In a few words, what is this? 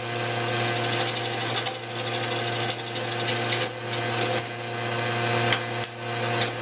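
wood lathe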